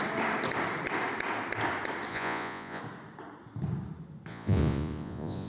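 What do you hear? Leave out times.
Table tennis ball clicking off rackets and table in a rally.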